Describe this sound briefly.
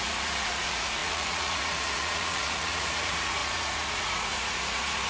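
An engine running steadily at idle, a constant drone with a low hum.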